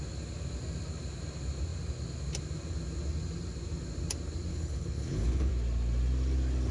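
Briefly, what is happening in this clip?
Off-road vehicle engine running under load, first at a steady rumble.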